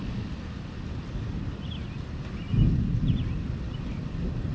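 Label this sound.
thunder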